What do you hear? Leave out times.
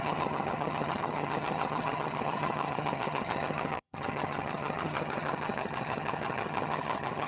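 Two-wheel walking tractor's single-cylinder diesel engine chugging steadily under load as it ploughs a flooded rice paddy. The sound cuts out for a moment a few times.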